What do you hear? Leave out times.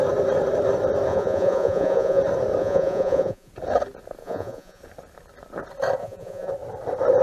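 Ice auger boring through lake ice.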